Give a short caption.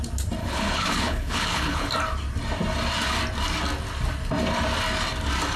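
Long wooden paddle stirring coconut milk and melted jaggery in a large metal pot, with rhythmic scraping and sloshing strokes and a few sharp knocks.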